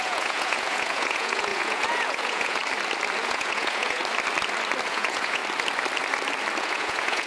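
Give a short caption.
Audience applauding steadily and loudly in a concert hall.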